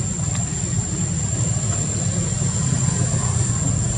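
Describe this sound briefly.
A steady low rumble runs throughout, with a thin, steady high-pitched whine above it and a few faint clicks.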